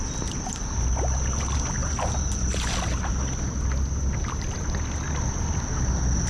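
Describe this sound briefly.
Paddle strokes on calm river water from a paddleboard: the blade dipping and pulling with light splashes and drips.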